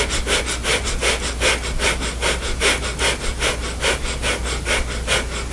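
A woman breathing rapidly in and out through her nose in short, shallow strokes, a fast, even rhythm of about three strokes a second.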